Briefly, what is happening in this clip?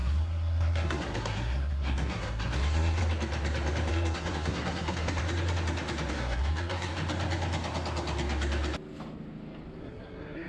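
Weidemann compact loader's diesel engine running, its revs rising and falling as it works through straw.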